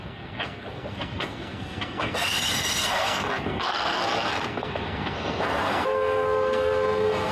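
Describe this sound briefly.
Tulloch-built DRC diesel railcar passing close by, its wheels clicking over the rail joints, getting louder as it approaches and loudest as it goes past.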